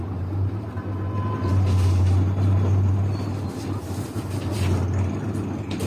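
A low rumble that swells about one and a half seconds in and eases off again, with a few light scratches of a felt-tip marker colouring on paper.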